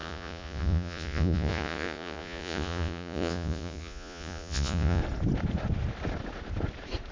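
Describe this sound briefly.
Mountain bike ridden along a dry dirt singletrack: the tyres rumble over dirt and small stones, with irregular clicks and knocks from the bike rattling. Wind buffets the microphone.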